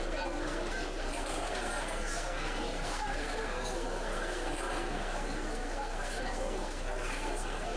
sea room, Novigrad, Croatia - beating heart, murmur of people outside
16 July 2014, 21:17